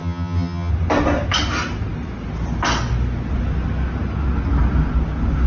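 Kitchen handling noise: a few sharp knocks and clinks of dishes and utensils, the loudest about two and a half seconds in, over a low steady hum.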